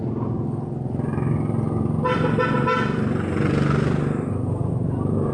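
Street traffic running steadily, with a vehicle horn giving a brief toot, under a second long, about two seconds in. It is followed by the louder rush of a vehicle going by.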